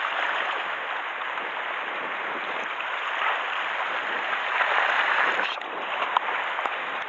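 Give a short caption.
Steady hiss of sea water washing and splashing against shoreline rocks.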